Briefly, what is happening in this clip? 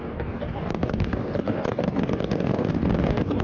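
Fireworks display.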